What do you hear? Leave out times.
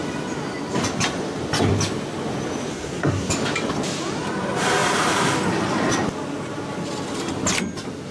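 Factory machinery on a condenser core assembly line running, with frequent metallic clicks and clanks and several bursts of hiss.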